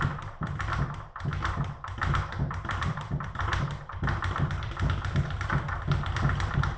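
Speed bag being punched in a fast, steady rhythm, the bag rattling against the rebound board above it.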